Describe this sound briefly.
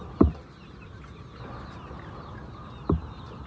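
A large flock of white chickens clucking and chattering steadily.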